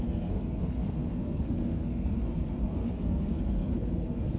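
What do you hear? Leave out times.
Steady low rumble inside an airliner cabin as the jet rolls along the ground after landing.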